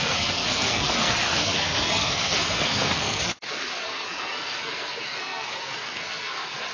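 Hailstorm: hail and heavy rain pouring down and pelting the ground, a dense steady hiss. It cuts off abruptly a little under three and a half seconds in and resumes slightly quieter.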